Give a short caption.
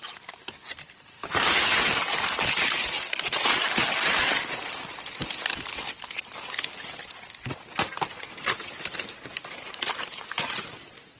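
Dry fallen leaves rustling and crackling as hands work through the leaf litter.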